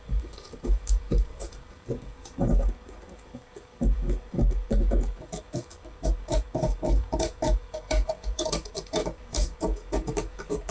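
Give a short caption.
Thin steel pick scraping and chipping crusted rust off a corroded gun's steel receiver: irregular scratches and dry clicks as flakes break away and fall, coming in uneven flurries with short pauses.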